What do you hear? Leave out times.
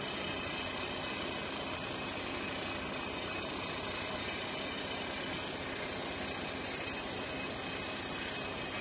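Furukawa HCR1500ED-II crawler drill rig running steadily.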